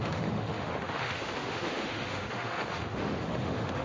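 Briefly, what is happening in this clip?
Loud, steady wind buffeting a phone's microphone while riding along a road at speed.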